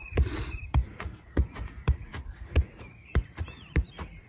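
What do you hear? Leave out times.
A football being juggled on the foot, keepy-uppy style.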